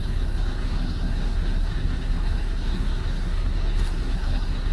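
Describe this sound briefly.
Scania V8 truck engine idling steadily.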